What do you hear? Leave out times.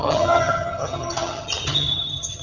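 Volleyball match in a school gym: sharp slaps of the ball being served, hit and bouncing off the hardwood, mixed with shouting players and spectators and a few short high squeaks, all echoing in the hall.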